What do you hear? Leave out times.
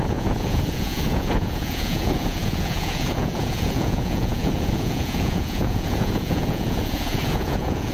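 Black Hawk helicopter coming in to land, its rotors and engines loud and steady.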